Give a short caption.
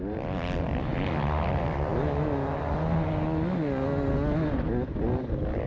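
Beta 300 RR two-stroke single-cylinder enduro motorcycle engine at hard throttle, its pitch climbing and dropping back again and again as it is shifted up through the gears.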